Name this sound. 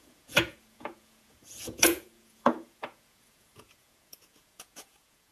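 wooden discs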